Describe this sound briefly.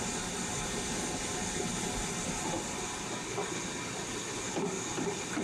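Food deep-frying in hot oil, a steady sizzle.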